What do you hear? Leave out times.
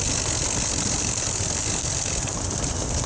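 Bicycle ridden over a bumpy dirt track: steady tyre noise with the bike rattling and clicking over bumps. Wind rumbles on the microphone throughout.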